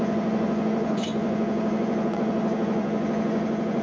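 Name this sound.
welding machine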